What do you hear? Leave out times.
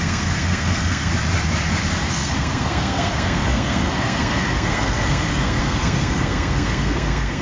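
WDP3A diesel-electric locomotive running under power as it pulls out and passes close by, with a steady high whine over the heavy engine sound.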